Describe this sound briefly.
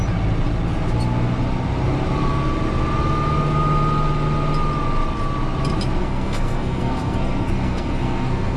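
Kubota M6040 tractor's four-cylinder diesel engine working steadily under load while pushing snow, with a high whine over the engine note.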